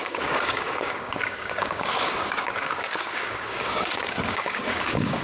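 Ice hockey pucks clacking off a stick blade and the ice, many sharp irregular clacks, over the scraping of skate blades on ice.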